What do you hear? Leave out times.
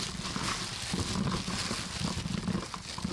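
Plastic gloves crinkling as handfuls of sticky, sauce-coated fried meatballs are squished together and dropped back onto a metal tray, with many small irregular clicks and squelches.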